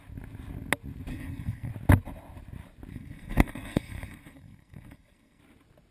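Footsteps and knocking on a wooden bridge deck, heard with rubbing and bumping on a chest-worn camera. There is a low rumble with three sharp knocks, and it dies down about four and a half seconds in as the walking stops.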